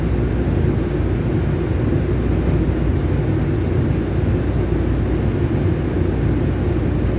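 Steady engine and road noise heard from inside a moving vehicle, an even low rumble with no distinct events.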